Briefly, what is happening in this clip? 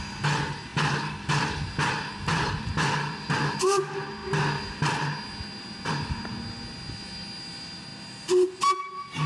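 Rogers K class 4-4-0 steam locomotive No. 88 approaching at low speed.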